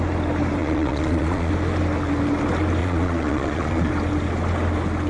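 Alumacraft aluminium fishing boat running under power: a steady motor drone with water rushing along the hull.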